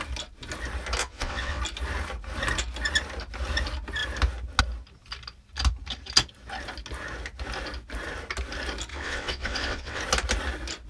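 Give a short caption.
Plastic paint edger being worked by hand: its roller is rolled back and forth in a plastic paint tray.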